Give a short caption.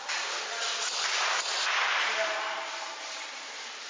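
Airsoft guns firing.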